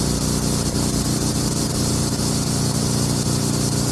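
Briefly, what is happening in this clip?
Steady hiss with a low, even hum underneath and nothing else on top: the background noise of a silent film's soundless transfer.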